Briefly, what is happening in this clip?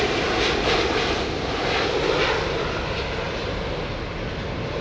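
Airbus A350-900 airliner on final approach with gear down, its Rolls-Royce Trent XWB turbofans running at approach power as it flies low past.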